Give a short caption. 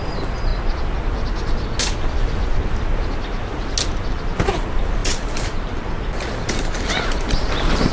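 Nylon tent fabric rustling and flapping as it is pulled and spread out, with footsteps on gravel and several sharp clicks. Birds chirp faintly in the background.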